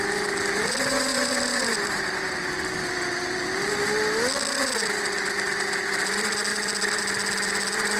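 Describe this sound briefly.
FPV drone's electric motors and propellers whining, heard close up through the onboard camera.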